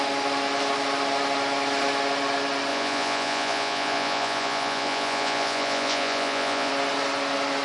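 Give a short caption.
Steady hum of several fixed tones over an even hiss, from a running household machine such as a fan.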